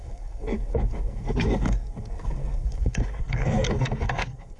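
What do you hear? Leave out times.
Muffled underwater sound picked up by a camera held below the surface while snorkelling: a heavy low rumble of moving water with scattered sharp clicks and crackles, swelling louder a few times as the water and the swimmer move.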